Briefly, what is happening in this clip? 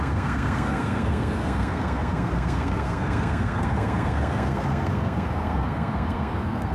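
City street ambience: a steady rumble of vehicle engines and traffic.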